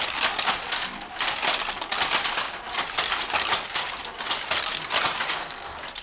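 Wooden handloom being worked: a quick, uneven run of sharp wooden clacks.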